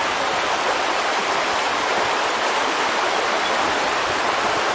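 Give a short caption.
Shallow gravel creek running steadily, an even, unbroken rush of flowing water.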